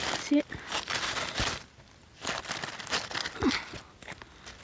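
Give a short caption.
Dry fallen leaves rustling and crackling in irregular bursts as they are disturbed.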